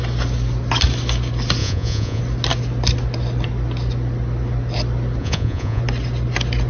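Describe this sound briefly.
Small plastic clicks and scrapes as an Apple IIgs keyboard's space bar and its metal stabilizer wire are worked into place with a plastic pry tool.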